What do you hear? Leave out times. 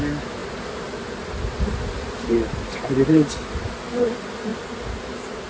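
Honey bees buzzing in a steady hum over an open hive, the colony spread across the exposed top bars.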